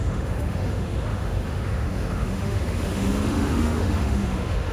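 City street traffic: a steady low rumble of passing cars and their engines.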